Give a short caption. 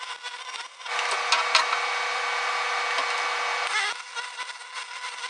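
MIG welding arc laying silicon bronze filler into a cracked cast iron exhaust manifold.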